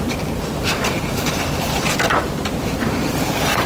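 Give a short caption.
Pages of a thick paperback book being riffled by hand.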